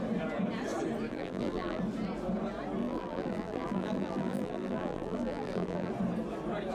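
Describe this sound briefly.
Indistinct chatter: several people talking over one another in a room.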